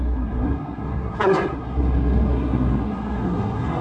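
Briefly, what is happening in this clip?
Heavy truck running on the road with a steady low engine rumble and traffic passing.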